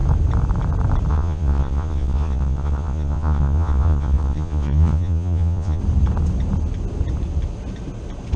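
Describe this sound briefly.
Vehicle engine and tyres heard from inside the cab on a snow-covered hill, the wheels spinning and losing grip in the snow.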